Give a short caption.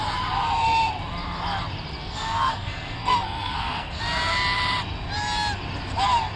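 A flock of domestic geese of the brown swan-goose type honking.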